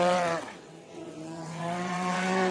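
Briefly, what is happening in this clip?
Turbocharged two-stroke Pro Mod drag sled engines racing.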